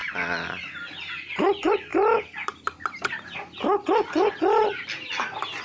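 Chickens clucking in short, arched calls, in two runs of three or four, with a few sharp clicks in between.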